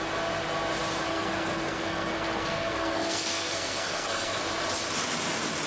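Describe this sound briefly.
Colour sorting machine for plastic flakes running.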